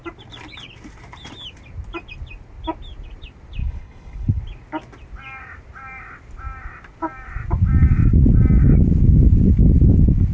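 Hen and chicks calling while feeding. Short high chick peeps come in the first couple of seconds, then a run of about six even clucking calls past the middle. Near the end a loud low rumbling noise comes in and drowns them out.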